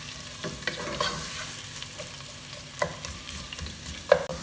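Sliced onions sizzling in hot oil in a non-stick pot as they are stirred with a wooden spatula, the start of sautéing. A few sharp knocks of the spatula against the pot, the loudest near the end.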